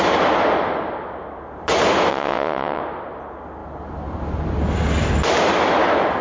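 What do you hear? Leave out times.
Sig Sauer P365 pistol fired about a dozen times at an uneven pace, some shots in quick pairs. Each sharp report rings on in a long echo off the concrete-block walls of the indoor range.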